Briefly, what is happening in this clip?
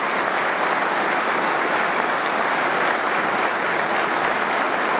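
Audience applauding, breaking out suddenly at the close of a choral piece and holding steady throughout.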